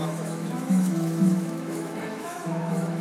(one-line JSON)
{"title": "Rijeka, Korzo, HareKrisna vs Street Player", "date": "2010-07-03 16:30:00", "latitude": "45.33", "longitude": "14.44", "altitude": "11", "timezone": "localtime"}